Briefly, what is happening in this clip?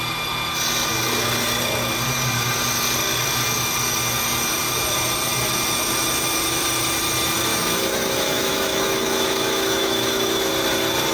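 CNC wood lathe machining a spinning wooden workpiece, its cutter and router spindle shaving the wood. A steady machining noise with a motor whine whose pitch shifts a few times as the cut changes.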